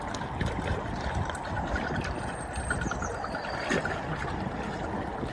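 Floodwater running and sloshing through a flooded ford, with a low, uneven rumble underneath.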